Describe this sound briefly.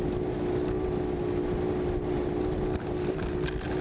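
Mercury Racing 250 outboard on a Bullet 21XD bass boat, running steadily at high speed with wind buffeting the microphone.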